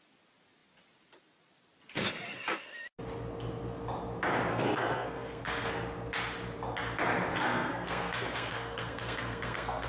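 Table-tennis balls from a ping-pong robot clicking on the table, about two or three a second, over the robot's steady motor hum. It is preceded by a couple of loud knocks.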